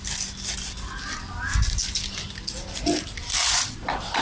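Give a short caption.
Rustling and crinkling with scattered sharp crackles, irregular and faint, as a packet of seasoning is handled and toasted ground rice is sprinkled over the bowl.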